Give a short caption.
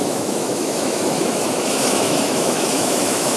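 Ocean surf washing in and out: a steady wash of noise that swells and ebbs slowly, two long swells with a lull between them.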